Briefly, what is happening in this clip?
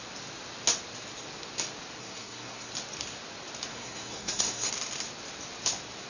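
Sharp, irregular clicks and taps of a kitten's claws and paws and a pom-pom toy on a ceramic tile floor as the kitten pounces on and bats the toy.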